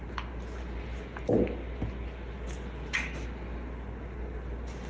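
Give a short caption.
Handling noise on a work table.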